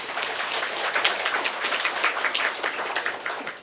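Audience applauding: dense, even clapping that starts at once and dies away near the end.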